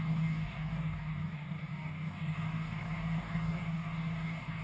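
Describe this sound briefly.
Light aircraft's piston engine idling steadily on the ground with the propeller turning, heard from inside the cockpit.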